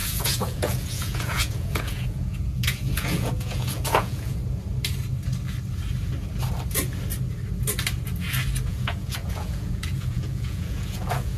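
Large paper lyric sheets and a booklet from a vinyl LP being handled and their pages turned, making irregular short rustles and scrapes over a steady low hum.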